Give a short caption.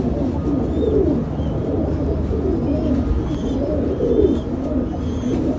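Domestic pigeons cooing continuously, several voices overlapping without pause.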